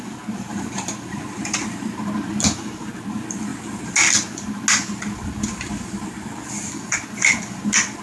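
Large plastic toy building blocks clicking and knocking together as a toddler presses them onto a row of blocks: irregular sharp clicks, the loudest a pair about four seconds in.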